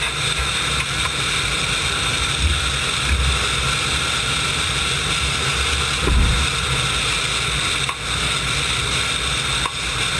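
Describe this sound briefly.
Klimov TV3-117 helicopter turboshaft engines of a turbine pulling tractor idling: a steady jet whine over a rushing hiss.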